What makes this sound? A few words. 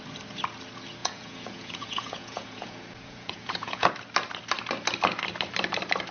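spoon and bowl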